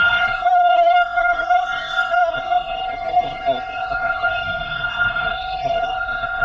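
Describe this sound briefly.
Federal Signal 2001-SRN rotating outdoor warning siren sounding a steady full-alert tone, one unwavering pitch that swells and eases as the horn turns. Wind buffets the microphone underneath.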